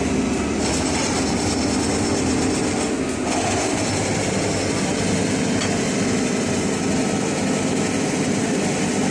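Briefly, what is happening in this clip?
Steady drone of running machinery.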